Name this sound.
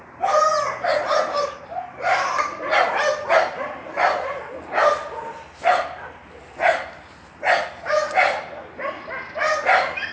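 dog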